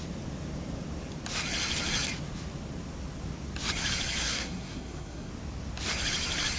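Spinning reel cranked in short bursts of a few handle turns, three times about two seconds apart, with pauses between: a stepped jig retrieve.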